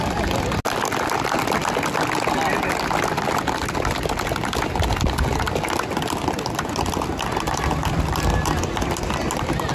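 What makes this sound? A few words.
applause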